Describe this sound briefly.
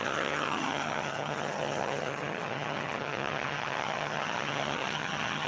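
Continuous loud jet noise from General Dynamics F-16 Fighting Falcons, each powered by a single turbofan, at takeoff power as they climb out one after another. The noise holds steady with slow shifts in pitch as each jet passes.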